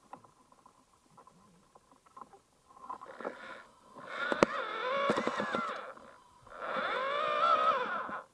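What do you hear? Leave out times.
Small electric drive motors of a tunnel robot whining in four separate bursts, the pitch rising and falling as they speed up and slow down.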